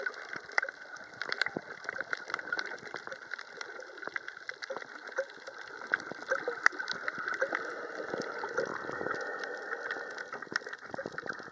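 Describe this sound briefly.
Underwater sound heard through a submerged camera over a coral reef: a steady wash of water peppered with many small scattered clicks.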